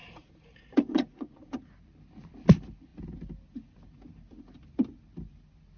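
Scattered small clicks and knocks of plugs and a cable being handled at a Jackery portable power station, the sharpest knock a little under halfway through.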